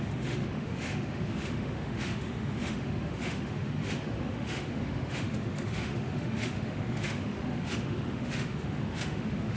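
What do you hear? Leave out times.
Steady fan noise of a laminar flow hood's blower.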